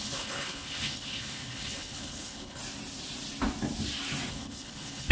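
Handheld shower head spraying water over a dog in a shower stall: a steady rush of water. A few soft thuds come a little past halfway, and a sharp knock near the end is the loudest sound.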